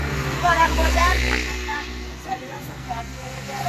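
Talking voices over a low, steady engine rumble.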